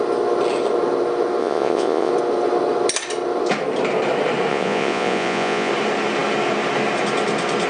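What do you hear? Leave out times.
Metal lathe running.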